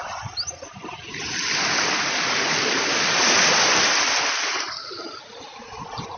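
Small waves lapping on a sandy shore: a wash of water swells about one and a half seconds in and dies away again after about five.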